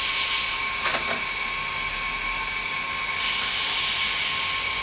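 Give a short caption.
Steady machine hum with a thin constant whine.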